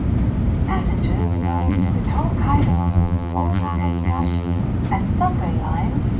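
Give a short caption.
Cabin noise of an N700-series Tokaido Shinkansen running at speed: a steady low rumble, with indistinct passenger voices talking over it.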